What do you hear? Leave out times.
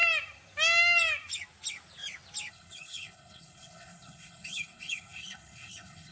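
Indian peafowl (peacock) calling.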